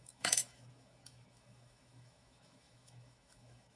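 A metal binder clip clicks once, sharply, about half a second in, as it is worked off the folded ribbon. A few fainter clicks and handling sounds follow over a low steady hum.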